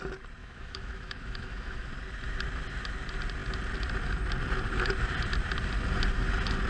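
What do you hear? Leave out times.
Ambulance motorcycle riding at speed, its engine running under heavy wind rush on the microphone.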